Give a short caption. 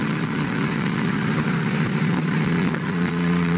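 Cagiva Raptor 1000's V-twin engine revving on a dynamometer: several short throttle blips.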